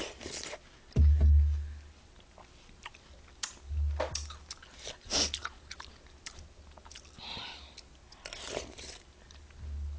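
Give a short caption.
Close-miked eating of watermelon fruit punch: wet chewing and crunching with many short mouth clicks and a few soft hissing slurps. Several dull low thumps stand out.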